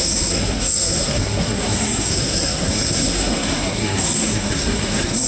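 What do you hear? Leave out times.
Container freight train's wagons rolling past with a steady, loud rumble of wheels on rail, broken now and then by short high-pitched squeals.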